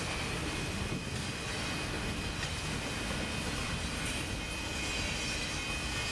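Union Pacific auto rack freight cars rolling past: a steady, loud rumble of steel wheels on rail, with a thin, steady high whine over it.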